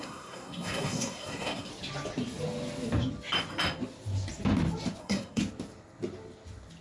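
Hands kneading and pressing çiğ köfte mixture in a round metal tray, with irregular knocks and scrapes against the tray. The loudest knocks come about four and a half to six seconds in.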